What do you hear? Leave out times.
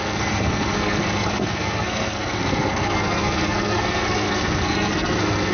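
Duramax 6.6-litre V8 turbo diesel engine idling steadily.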